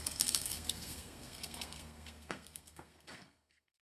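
Light clicks and taps of small tools being handled on a towel-covered workbench, thinning out into a few separate taps and ending about three and a half seconds in.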